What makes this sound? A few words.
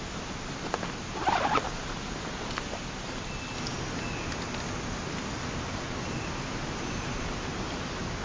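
zipper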